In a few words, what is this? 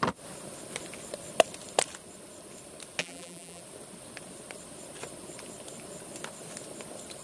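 insects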